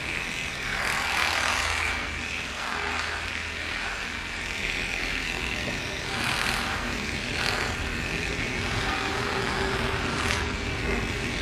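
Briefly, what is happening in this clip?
Electric pet grooming clippers running with a steady hum as they shave a pug cross's coat down.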